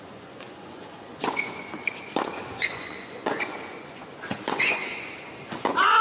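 Tennis rally on a hard court: a racket strikes the ball five times, about a second apart, with short sneaker squeaks on the court between shots. Before the first strike there is only a faint crowd hush.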